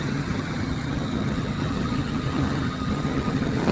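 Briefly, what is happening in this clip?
Triumph Street Triple riding at steady motorway speed: wind rush over the microphone mixed with the steady drone of its three-cylinder engine.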